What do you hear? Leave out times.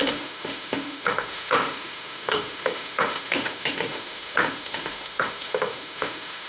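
Two wooden spatulas stirring tomatoes and mushrooms in a stainless steel pot, with irregular knocks and scrapes against the pot over a steady sizzle of frying.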